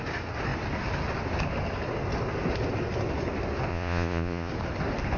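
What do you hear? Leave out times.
Steady rushing of water spray from the boat's sprinkler jets and the sea along the hull of a vessel underway, over a low rumble, with a few light knocks scattered through it.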